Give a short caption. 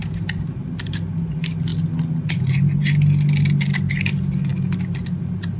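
A knife blade carving dry soap: crunchy crackling and scraping as chips and curls break off, in quick irregular clicks.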